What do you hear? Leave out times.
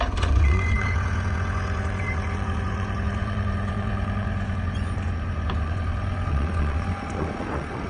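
John Deere 323D compact track loader's diesel engine running.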